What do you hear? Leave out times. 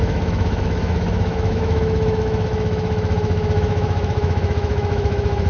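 Yağmur YET 510 patpat's single-cylinder diesel engine running steadily while driving.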